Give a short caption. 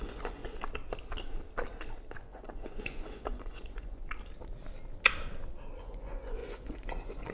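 Close-miked chewing and lip smacking of soft ravioli in tomato sauce, a steady run of small wet clicks.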